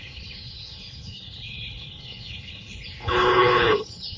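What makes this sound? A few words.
cow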